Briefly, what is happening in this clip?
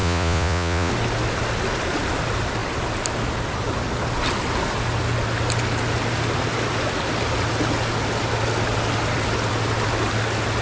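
Creek water rushing steadily over rocks in a shallow riffle.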